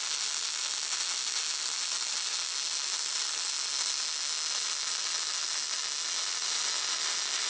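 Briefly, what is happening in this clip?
Electric welding arc hissing steadily as the joint of a band saw blade is welded.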